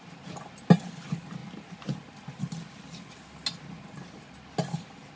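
Metal spoon tossing flour-coated okra pieces in a stainless steel bowl: soft, irregular scraping and rustling, with a sharp clink of spoon on bowl about half a second in and another near the end.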